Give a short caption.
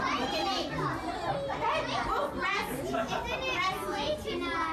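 A group of young children chattering at once, many high voices overlapping in a room.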